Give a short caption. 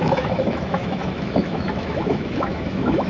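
Water lapping and trickling against the hull of a rigid inflatable boat as it floats off, over a steady low hum.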